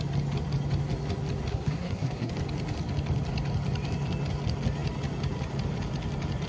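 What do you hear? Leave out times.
Motorised dog treadmill running steadily with two small dogs trotting on its belt: a constant motor-and-belt hum with fast, light ticking over it.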